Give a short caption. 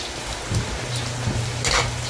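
Chicken intestines (isaw) deep-frying in hot oil in a metal wok, a steady sizzle. A wire spider strainer stirs them, with sharp clinks against the wok now and then.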